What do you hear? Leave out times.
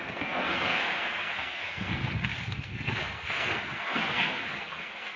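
Steady rushing of wind on the microphone and sea water washing and splashing around a fishing boat, with a few small knocks.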